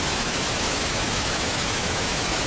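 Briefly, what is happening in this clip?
Television static hiss.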